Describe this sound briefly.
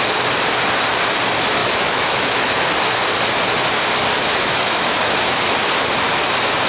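Steady, loud rush of wind noise on an action camera's microphone on a motorcycle at cruising speed.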